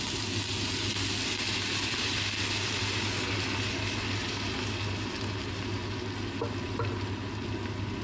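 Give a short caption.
Mixed vegetables frying in a nonstick pan: a faint, steady sizzle, with a few short clicks.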